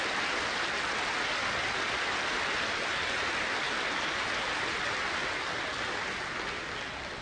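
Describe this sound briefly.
Audience applauding.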